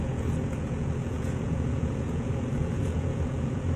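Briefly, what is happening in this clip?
Steady low rumble of background machinery, even in level throughout, with no distinct knife strokes standing out.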